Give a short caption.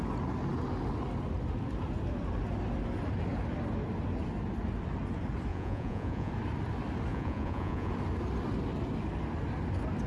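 Street traffic.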